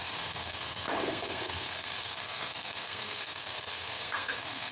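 Onion, red bell pepper and green chili sizzling steadily in oil in a ridged grill pan while a wooden spatula stirs them, with one sharp knock against the pan about a second in.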